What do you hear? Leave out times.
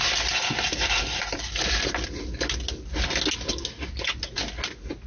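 Close-up chewing of a mouthful of pulled pork burger, mixed with crackly rustling of its paper wrapper.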